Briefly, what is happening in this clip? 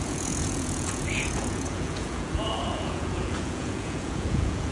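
City street ambience: a steady low rumble with a few faint, short distant sounds.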